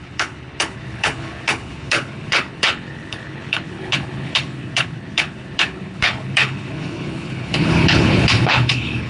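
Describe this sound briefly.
Hammer nailing pallet-wood boards of a table frame.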